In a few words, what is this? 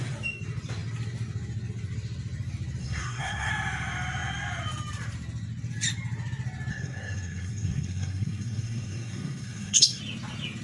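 birds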